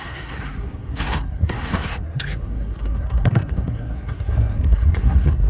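Irregular clicks and small knocks of a socket wrench being worked onto and turning a 10 mm bolt behind the dashboard, over a low rumble that grows toward the end.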